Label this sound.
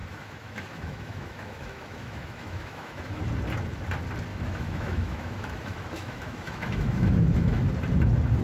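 thunderstorm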